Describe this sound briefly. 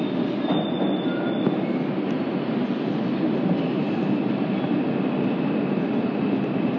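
A Bombardier R142 subway train running through the tunnel and into a station, heard from inside the car: a steady rumble of wheels on rail.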